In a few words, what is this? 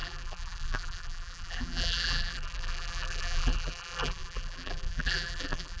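kayak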